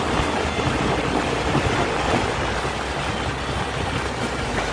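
Steady rush of air over the microphone mixed with road noise from riding along a street.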